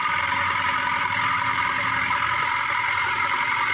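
A steady engine-like running sound that holds an even level, with no breaks or changes in pitch.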